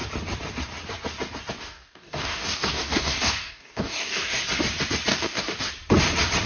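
Wide bristle paintbrush scrubbing acrylic paint across a stretched canvas textured with glued-on aluminium foil: scratchy rubbing strokes in quick runs, with short pauses about one and a half and three and a half seconds in.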